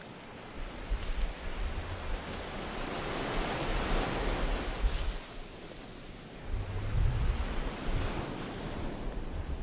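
Ocean surf washing in, a broad hiss swelling to a peak about four seconds in and then fading, with low gusts of wind rumbling on the microphone.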